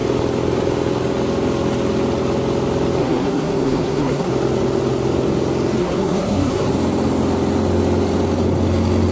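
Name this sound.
outboard motor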